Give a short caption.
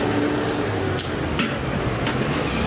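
Steady street noise with several sharp clinks of glass soda bottles and tumblers being handled on a stall counter.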